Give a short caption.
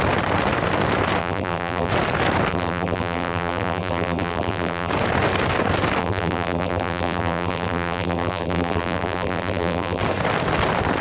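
Steady wind rush on the microphone of a handlebar-mounted camera on a moving Suzuki GSX-R600 sport bike, with the bike's inline-four engine running underneath.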